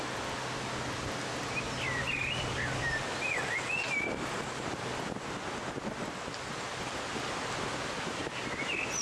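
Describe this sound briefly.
Wind on the microphone over the low, steady hum of a canal tour boat's engine.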